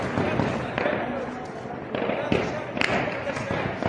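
Crowd voices and shouting with a few sharp gunshots scattered through it, from celebratory firing into the air.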